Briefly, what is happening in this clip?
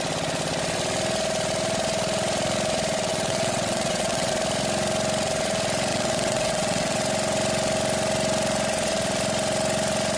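KAMA single-cylinder diesel engine running steadily at idle, with a steady whine through it. The engine has been freshly top-overhauled with new piston rings and valve seals to cure hard starting and smoky exhaust.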